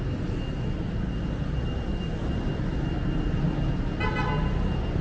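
Street traffic rumbling steadily, with one brief vehicle horn toot about four seconds in.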